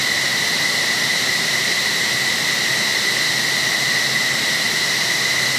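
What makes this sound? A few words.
jet engine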